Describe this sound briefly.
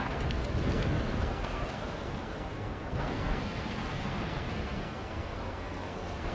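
Small surf waves washing up a sandy beach, with wind rumbling on the microphone.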